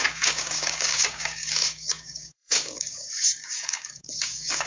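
Sheets of paper rustling and crinkling as they are handled, folded and creased by hand, in a run of short, irregular scratchy bursts.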